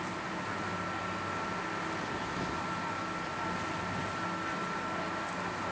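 A boat's engine running steadily while under way, heard from on board. Its steady low hum and a constant high whine sit over an even rush of noise.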